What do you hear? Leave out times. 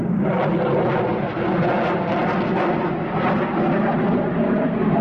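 Lockheed Martin F-35 Lightning II fighter's single turbofan engine, a loud continuous jet roar as the aircraft flies its display manoeuvres.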